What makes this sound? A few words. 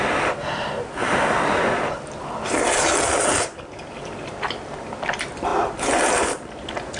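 slurping noodles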